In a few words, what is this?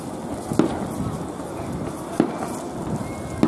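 fireworks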